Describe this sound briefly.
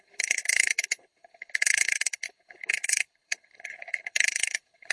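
A knife chopping on a cutting board in bursts of quick strokes, cutting up mushrooms.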